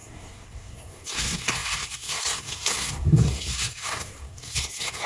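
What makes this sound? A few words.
plastic wrap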